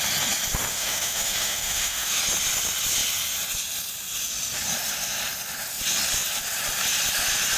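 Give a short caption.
Oxy-fuel cutting torch hissing steadily as its flame and oxygen jet cut through a steel shaft.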